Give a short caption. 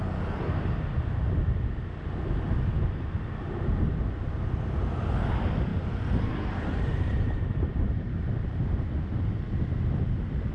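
Steady engine and road rumble heard from a moving road vehicle, with wind on the microphone, swelling louder a few times.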